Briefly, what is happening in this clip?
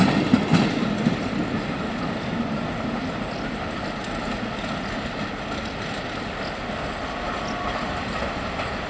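Wagons of a work train rolling past close by, wheels clicking over the rail joints.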